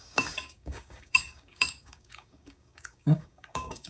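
A metal utensil clinking against a glass bowl: several sharp clinks, three of them ringing briefly. Quiet chewing comes between the clinks.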